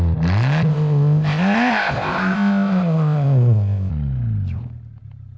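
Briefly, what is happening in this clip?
Renault Twingo engine running through an HD Racing aftermarket exhaust, heard at the tailpipe.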